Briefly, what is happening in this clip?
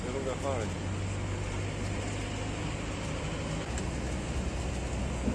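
Engine of a sightseeing road train running with a steady low drone, heard from its open carriage, with people's voices in the background.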